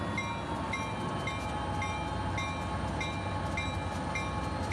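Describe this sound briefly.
Diesel freight locomotives with the lead unit sounding its multi-note air horn.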